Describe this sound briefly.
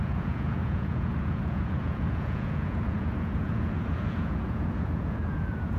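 Steady low rumble of vehicle engines and traffic.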